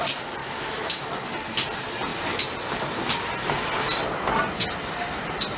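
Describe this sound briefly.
Passenger coaches of a steam-hauled train rolling slowly past, their wheels clicking over the rail joints.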